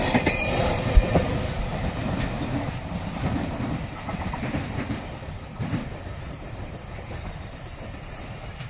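Freight train's container wagons rolling past and drawing away, the wheel rumble fading steadily, with a sharp knock about a second in.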